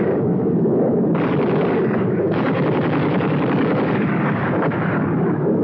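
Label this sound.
gunfire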